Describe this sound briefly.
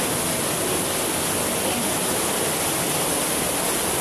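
Steady rushing of a stream flowing through a narrow rock gorge, an even wash of water noise.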